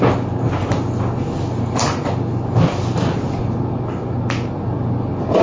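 Cockatoo cracking and crunching a snack in its beak: about five sharp cracks a second or so apart, the loudest near the end.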